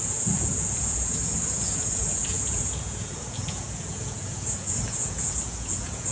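Insects trilling: a faint, steady, high-pitched trill that drops out about two and a half seconds in and comes back as short broken pulses near the end.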